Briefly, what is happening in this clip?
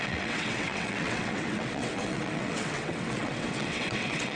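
KiHa 40 diesel railcar running on the Iiyama Line, heard from inside: a steady running rumble with irregular clicks of the wheels over rail joints.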